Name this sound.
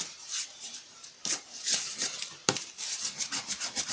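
slime mixing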